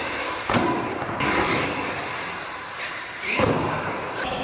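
Radio-controlled solid-axle monster trucks crashing and landing on a concrete floor during ramp jumps: two sharp knocks, about a second in and again near the end, over steady motor and tyre noise.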